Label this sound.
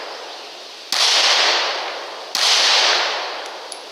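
pistol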